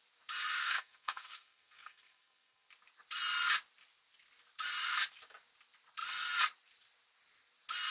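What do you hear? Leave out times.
Cordless drill/driver with a Phillips bit driving screws into the wooden frame of a Warre hive box.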